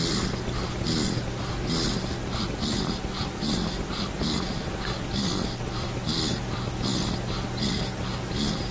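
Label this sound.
baby snoring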